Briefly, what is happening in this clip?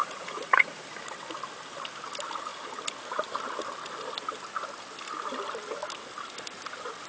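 Underwater sound picked up by a submerged camera.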